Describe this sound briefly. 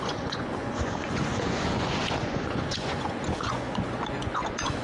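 A person chewing food close to a clip-on microphone: a run of small smacking mouth clicks.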